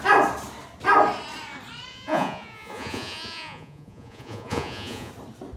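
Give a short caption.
Japanese Chin puppies crying: high, thin squealing cries that arch up and fall away.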